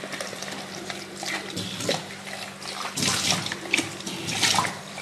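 Tap water running into a plastic bowl while hands rub and swish eggplant pieces in it, with irregular splashing that grows louder about three seconds in.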